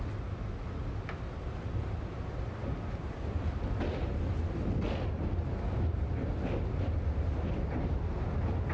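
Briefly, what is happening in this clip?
Passenger train running over the steel spans of the Pamban railway bridge, heard from the open door: a steady low rumble with irregular clanks of the wheels on the rails, and wind buffeting the microphone.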